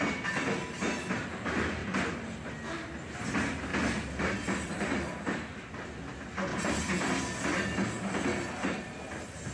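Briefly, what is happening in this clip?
Covered hopper cars of a frac sand freight train rolling past: a continuous clatter and rumble of steel wheels over the rail joints, with a faint high wheel squeal at times on the curve.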